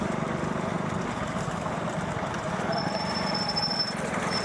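Motorcycle engines running steadily alongside a racing bullock cart, mixed with cart and crowd noise. A thin high steady tone sounds twice near the end.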